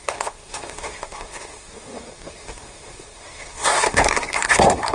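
A phone being lifted out of its clear plastic packaging tray: a few faint clicks at first, then a burst of plastic crinkling and clicking about four seconds in.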